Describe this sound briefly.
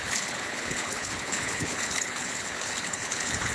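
Heavy monsoon rain falling steadily on leaves, ground and water.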